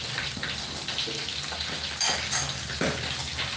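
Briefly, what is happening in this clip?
Catfish pieces frying in hot oil in an aluminium wok: a dense crackling sizzle that gradually quietens.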